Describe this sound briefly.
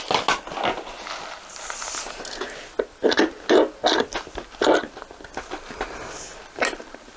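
Metal and plastic parts of a spring-loaded desk-mount arm clicking, knocking and scraping as it is worked into its table clamp by hand: irregular sharp clicks and rattles.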